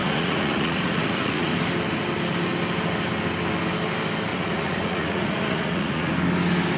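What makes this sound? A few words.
lawn mower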